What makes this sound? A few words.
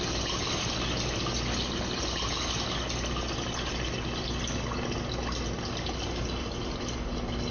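pouring liquid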